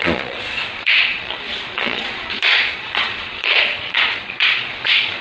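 A rubber slipper slapping on a tile floor, about nine sharp slaps in a row at roughly two a second, each with a short ring.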